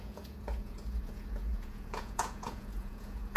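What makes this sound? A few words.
spatula and wok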